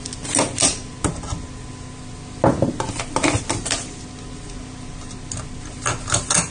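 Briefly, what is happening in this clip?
Irregular light clicks, taps and scrapes of a small screwdriver against the plastic CPU fan and metal chassis of a Dell Vostro 3471 desktop as the fan is worked loose from its heatsink.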